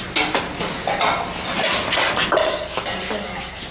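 Several short, sharp clinks of tableware being handled, about five in four seconds.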